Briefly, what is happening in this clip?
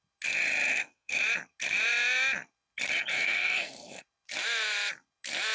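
Compact twin-hammer pneumatic impact wrench run free in a series of short trigger bursts, its air motor whining up and coming off again each time.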